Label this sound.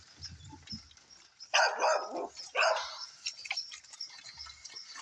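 dog eating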